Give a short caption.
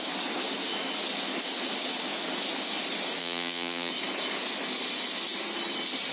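Fertilizer packing machine running, with its inclined belt conveyor dropping granular fertilizer into the weigh hopper: a steady, even mechanical rush with no distinct beat.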